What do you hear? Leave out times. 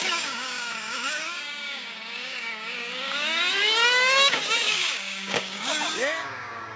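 Traxxas Revo nitro RC truck's small two-stroke glow engine revving up and down repeatedly as the truck drives and jumps.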